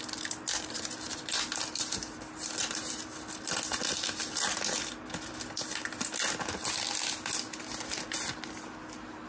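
A trading-card pack wrapper being handled and torn open: irregular sharp crinkling and tearing crackles, dying away near the end.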